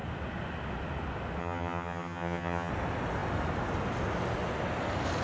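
Steady rushing wind noise on the microphone over a low, distant engine rumble, growing louder over the last few seconds.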